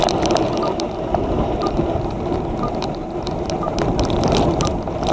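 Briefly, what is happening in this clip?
A bicycle rolling along an asphalt street, picked up by a camera mounted on the bike. Steady tyre and drivetrain noise with a faint hum runs throughout, broken by scattered clicks and rattles from bumps in the road.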